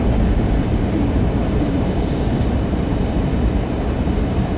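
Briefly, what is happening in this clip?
Airliner cabin noise on descent.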